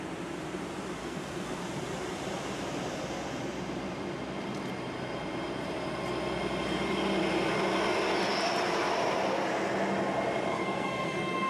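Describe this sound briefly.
A GWR Hitachi Intercity Express Train (Class 800-series) running past along the platform. Its wheels rumble on the rails under a steady whine, and the sound swells and fades several times as the carriages go by.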